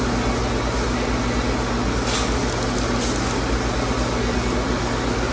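Steady low background hum with a couple of faint light ticks.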